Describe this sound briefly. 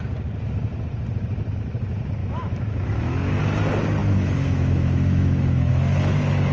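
Quad ATV engine revving up and down repeatedly as the machine churns through water and broken ice, with splashing and clattering ice slabs.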